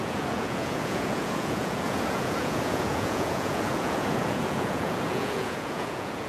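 Ocean surf washing in and breaking over the rocks below, a steady rush of water that swells a little in the middle as a wave breaks.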